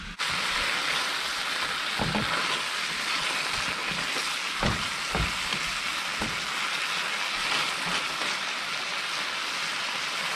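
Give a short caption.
Tomato and jalapeño sauce sizzling as it simmers down in a square copper-coloured frying pan while it is stirred with a silicone spatula. After a few soft knocks.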